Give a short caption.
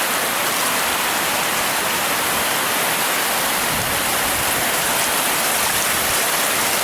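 Shallow river rapids: water rushing steadily over broad, flat bedrock shoals.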